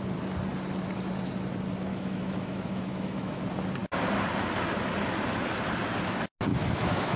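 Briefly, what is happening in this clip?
Steady rush of hurricane wind outdoors.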